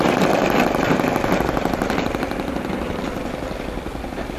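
ASP .70 four-stroke nitro glow engine of a radio-controlled Piper J3 Cub model running with a rapid, even popping beat, fading steadily as the model lands and rolls away.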